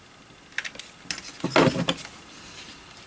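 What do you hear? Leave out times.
Workbench handling noises.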